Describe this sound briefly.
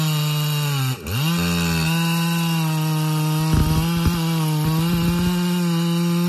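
Two-stroke chainsaw at full throttle.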